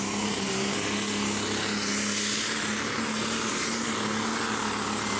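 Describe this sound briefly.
Turbocharged diesel engine of a Pro Stock pulling tractor running hard during a pull, a steady deep engine note with a high, steady turbo whistle over it.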